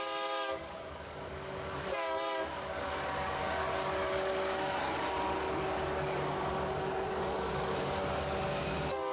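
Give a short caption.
Air horn (a Nathan K3LA) on a Norfolk Southern diesel locomotive blowing for a grade crossing.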